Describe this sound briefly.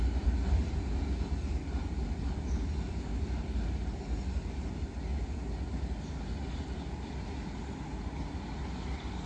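Low rumble of a train at a railway station, slowly fading.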